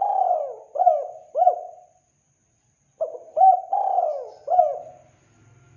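Spotted dove cooing: two phrases of several notes each, about three and a half seconds apart.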